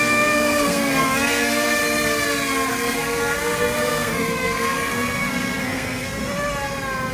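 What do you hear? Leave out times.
Trirotor tiltwing drone in flight, its motors and propellers giving a steady buzzing whine whose pitch wavers slowly up and down as the rotors change thrust.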